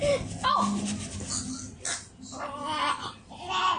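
Several soft, high-pitched vocal sounds, short and bending in pitch: one about a second in and a run of them near the end.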